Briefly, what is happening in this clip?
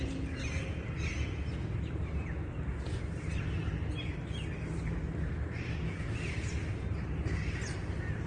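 Small birds chirping and calling on and off over a steady low rumble.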